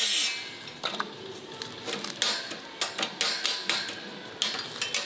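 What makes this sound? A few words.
cut-off tool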